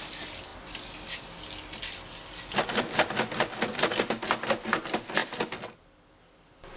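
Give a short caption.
Hot water poured from a pot into a plastic tub holding a range-hood mesh filter, splashing and running in several spells with short pauses between them.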